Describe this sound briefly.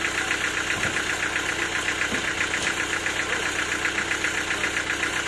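Band sawmill machinery running steadily, a constant drone with a fast, even beat.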